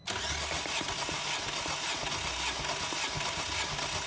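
Chery SQRE4G16 1.6-litre 16-valve four-cylinder engine turned over on its starter for a compression test of cylinder 2, cutting in sharply about a quarter second in, with a regular beat a little under twice a second. This cylinder reaches about 11 bar on the gauge, healthy compression.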